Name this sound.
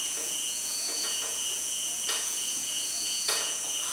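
cricket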